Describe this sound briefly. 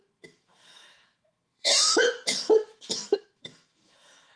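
A woman coughing in fits.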